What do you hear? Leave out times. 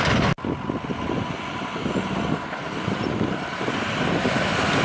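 Wind noise on the microphone over a vehicle engine.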